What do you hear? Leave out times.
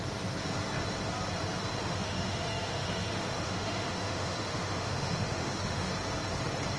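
Hot-air SMD rework station blowing a steady rush of hot air through its nozzle onto a phone circuit board, reflowing a chip in flux paste.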